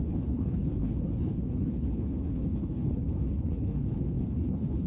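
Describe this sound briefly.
Boeing 737-900 heard from inside the cabin during takeoff: its CFM56-7B turbofans at takeoff power, a loud, steady, deep rushing noise mixed with airflow and rolling rumble.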